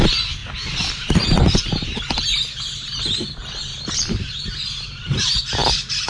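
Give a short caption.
Birds chirping and squawking continuously, with scattered footsteps and knocks on dry leaf litter.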